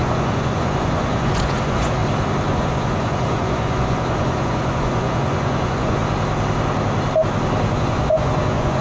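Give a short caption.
Steady engine and road noise inside a truck's cab driving on a snow-covered highway.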